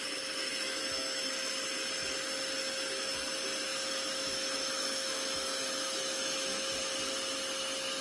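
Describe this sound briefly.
Electrolux Well Q6 handstick vacuum cleaner running steadily while its brush nozzle is worked across the floor: a constant motor whine holding one pitch.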